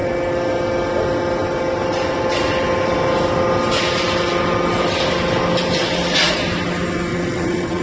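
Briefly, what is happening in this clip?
Steady hum of factory machinery, holding several constant tones.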